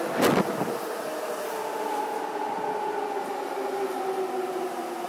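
Nagoya Sakura-dori Line subway train entering the station and running past close by, with a brief loud rush about half a second in as the front goes by. Then a steady run of car noise with a whine that falls slowly in pitch as the train slows to stop.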